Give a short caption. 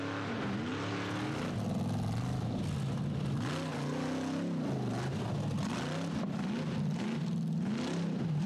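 Rock bouncer buggy's engine revving hard on a hill climb.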